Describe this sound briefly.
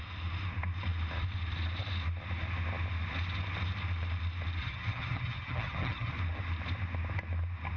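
Steady rush of wind over the microphone of a camera mounted on a hang glider in flight: a deep, unbroken rumble with a hiss above it.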